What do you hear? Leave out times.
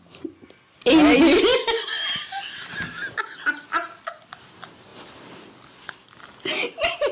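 Two women laughing hard together.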